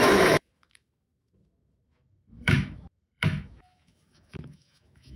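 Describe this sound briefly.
A run of short, separate food-preparation sounds: ingredients going into a steel bowl, a lemon being squeezed, and a thick marinade being worked over chicken pieces.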